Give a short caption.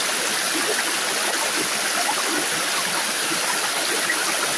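Light waterfall running in several thin streams down rocks: a steady rush of falling water with small irregular splashes over it.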